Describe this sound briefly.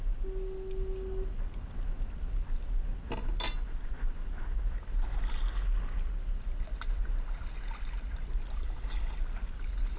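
Kayak paddle splashing in the water over a steady rumble of wind on the microphone.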